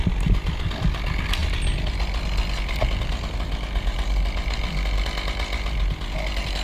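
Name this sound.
pruning saw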